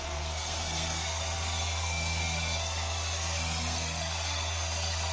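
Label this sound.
car polisher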